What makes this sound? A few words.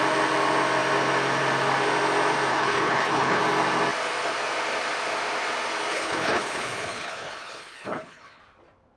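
circular saw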